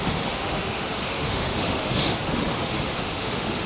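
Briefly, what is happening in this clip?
KTM 790 Duke parallel-twin motorcycle accelerating out of a left turn.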